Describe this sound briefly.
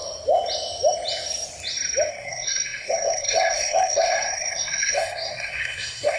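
Rainforest sounds.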